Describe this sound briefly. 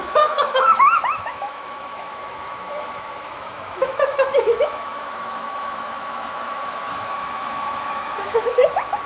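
A hand-held hair dryer blows steadily with a thin whine.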